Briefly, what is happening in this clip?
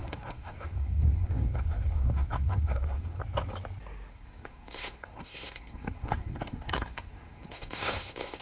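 Socket ratchet clicking in short runs, and metal tools clinking on the 1964 Homelite XL-100 saw's flywheel and housing, in separate bursts with pauses between.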